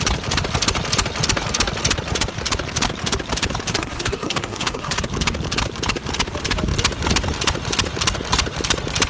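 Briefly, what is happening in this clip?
Amanco Hired Man single-cylinder hit-and-miss stationary gas engine running.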